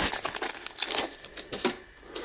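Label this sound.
card pack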